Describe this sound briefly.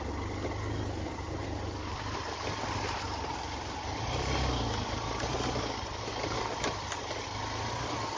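Motorbike engine running at low speed on a rough dirt track, its note rising and falling a few times with the throttle, under a steady noise of wind and rubbing on the microphone, with a few sharp knocks.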